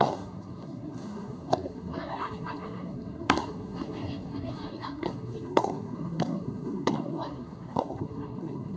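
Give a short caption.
Padel rally.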